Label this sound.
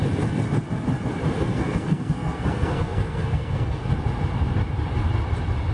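train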